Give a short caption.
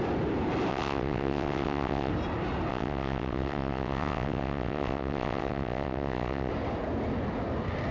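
Jet noise of a HAL Tejas fighter's F404 turbofan as it flies a display pass.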